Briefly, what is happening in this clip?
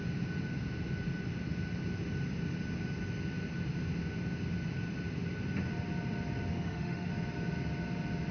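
Steady cabin noise of a jet airliner in flight: the low, even rush of its engines and the airflow.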